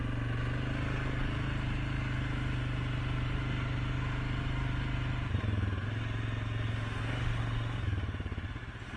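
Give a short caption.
2019 Suzuki KingQuad 750 ATV's single-cylinder engine running steadily as it rides along a dirt trail.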